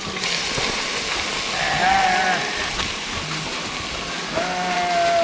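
Sheep bleating twice: a short, wavering bleat about two seconds in and a longer, steadier bleat near the end.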